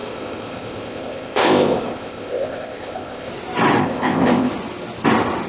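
Several sharp knocks on steel pallet racking as a worker moves on it: the loudest about one and a half seconds in with a short ring after it, a quick cluster around four seconds, and one more near the end.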